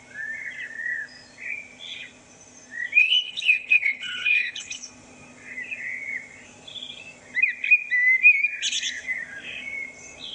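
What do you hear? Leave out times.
Common blackbird singing.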